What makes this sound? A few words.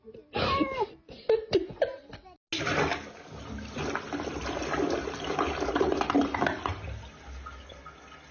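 toilet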